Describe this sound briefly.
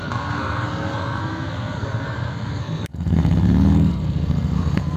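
Motorcycle engines running and revving, heard in short clips that change abruptly, their pitch rising and falling.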